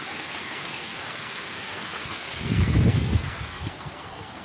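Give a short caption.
Muddy floodwater rushing steadily, a continuous rushing noise of a flash flood.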